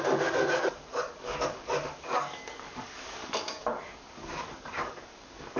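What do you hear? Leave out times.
Japanese ryoba pull saw cutting through a clamped wooden spoon blank.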